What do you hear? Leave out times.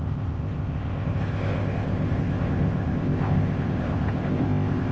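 Snowmobile engine running while being ridden.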